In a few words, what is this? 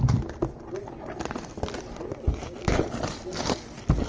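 card packs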